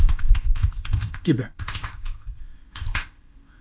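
Computer keyboard typing: a quick run of keystrokes for about two seconds, then a single keystroke a little after the three-second mark.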